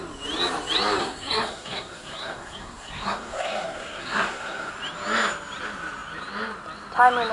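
A bird calling over and over in short rising-and-falling chirps, about two to three a second, with a louder burst near the end.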